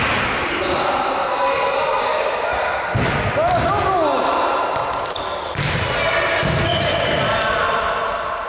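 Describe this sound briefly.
Futsal ball being kicked and bouncing on the floor of a large, echoing sports hall, a string of sharp knocks through the play, with players calling out between them.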